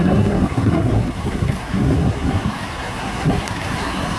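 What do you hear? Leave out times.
Class 158 and Class 153 diesel multiple units running slowly past: diesel engines and a broad hiss and rumble from the wheels.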